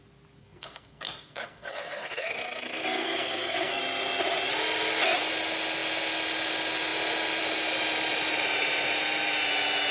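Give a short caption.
Cordless drill with a step bit boring out the centre hole of a pedal-assist sensor magnet disc clamped in a vise.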